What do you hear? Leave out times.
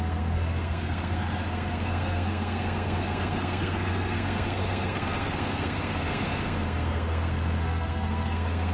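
Scania N94UB single-deck bus heard from inside the saloon, its engine pulling hard with a deep drone and a thin, slowly climbing high whine.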